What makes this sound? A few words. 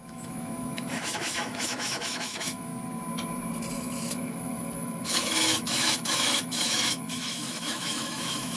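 wood lathe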